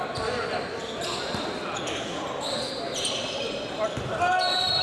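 Basketball scrimmage in a large gym: a ball bouncing on the hardwood court amid indistinct players' voices echoing in the hall, with brief high squeaks in the last couple of seconds.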